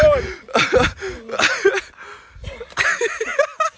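A man's wordless strained cries and gasps in four short bursts as he struggles through deep, sucking mud.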